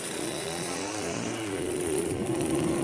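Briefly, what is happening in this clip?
Small petrol engine of a lure-coursing lure machine running and revving up and down over and over, its pitch rising and falling as the lure's speed is varied ahead of the chasing dogs.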